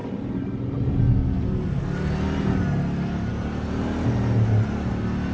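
Pickup truck engine running and revving, its pitch rising and falling.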